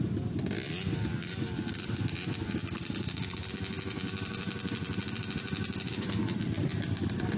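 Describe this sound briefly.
Trail motorcycle engine running close by, its pitch slowly rising and falling as the throttle is worked.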